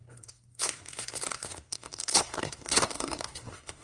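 Foil wrapper of a Pokémon card booster pack being torn open and crinkled, a run of crackling rustles starting about a second in.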